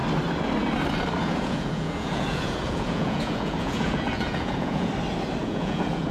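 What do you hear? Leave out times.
Double-stack intermodal well cars of a freight train rolling past close by: a steady rumble of steel wheels on the rails.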